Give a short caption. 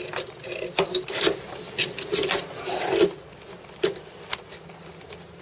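Metal fittings and braided steel hoses being handled against a ceramic washbasin: scattered clicks, taps and scrapes.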